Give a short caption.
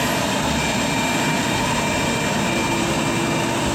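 Ridgid 10-gallon stainless steel wet/dry shop vacuum running steadily with a faint high motor whine.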